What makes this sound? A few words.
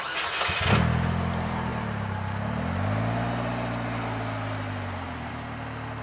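car engine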